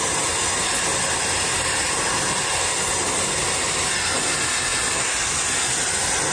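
Dyson Airwrap Complete's pre-styling dryer attachment blowing a steady rush of air while drying wet hair, running on its highest airflow setting. It is not very loud.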